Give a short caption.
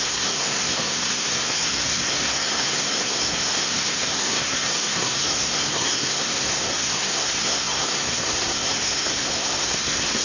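Loud, continuous crackling buzz from a high-voltage spark gap arcing steadily, driven by a pulse-width-modulated 10,000-volt intensifier circuit.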